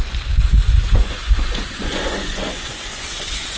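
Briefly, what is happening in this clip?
Breadcrumb-coated grayling sizzling in oil on a cast iron griddle, a steady frying hiss.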